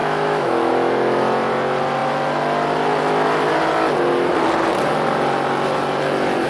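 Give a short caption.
Mercedes-Benz SLS AMG's 6.2-litre V8 with an Akrapovič exhaust, heard from inside the cabin, accelerating hard onto the track.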